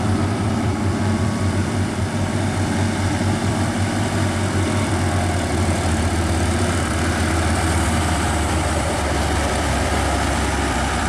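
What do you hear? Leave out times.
Heavy diesel farm machinery running steadily during a silage harvest.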